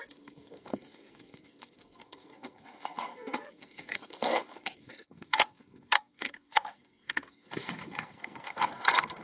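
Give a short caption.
Irregular knocks and clatter of household items and junk being picked up and moved while a cluttered corner is cleared out.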